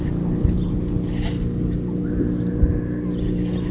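Boat motor humming steadily, with wind rumbling on the microphone.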